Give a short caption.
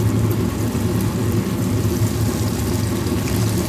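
Cornflour-coated prawns deep-frying in hot oil in a wok.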